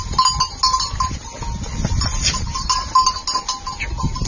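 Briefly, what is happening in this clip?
A flock of sheep moving and grazing, with small bells clinking irregularly over a low rumble.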